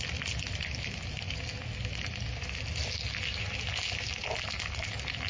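Oil sizzling and crackling in a miniature clay pot as small shallots and mint leaves fry. There is a steady hiss with many small pops throughout.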